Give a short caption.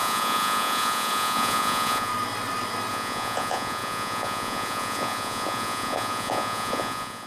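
Electric meat grinder with a strainer attachment running steadily, pressing cooked rose hips and tomatoes to separate the pulp from the seeds.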